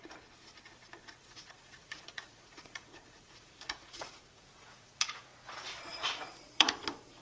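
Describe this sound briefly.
Socket ratchet clicking as it backs out bolts inside a lathe headstock.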